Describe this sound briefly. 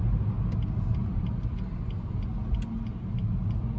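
Car cabin noise while driving: a steady low road-and-engine rumble.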